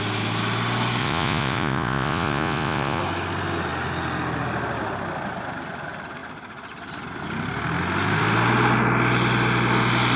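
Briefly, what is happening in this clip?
Diesel farm tractor engine running under load as it drags a rotary tiller through a flooded paddy field.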